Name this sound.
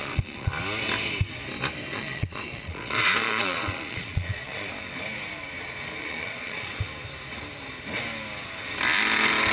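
motorcycle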